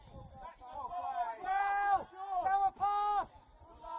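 Voices shouting across the pitch: a few drawn-out, steady-pitched calls, the longest about two seconds in and again near three seconds, over background chatter.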